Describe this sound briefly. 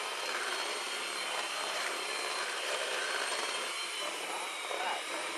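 Electric hand mixer running steadily, its beaters churning cake batter in a plastic bowl. The motor gives a steady high whine that wavers slightly in pitch.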